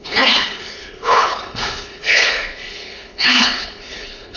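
A woman's hard exercise breathing: five quick, forceful breaths about a second apart, one with each dumbbell swing.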